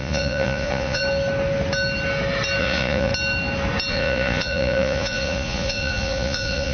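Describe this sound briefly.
A steam-hauled train of passenger coaches rolling slowly past over the station points. One long, steady wheel squeal runs through it, over a low rumble and a regular clacking of wheels over the rail joints.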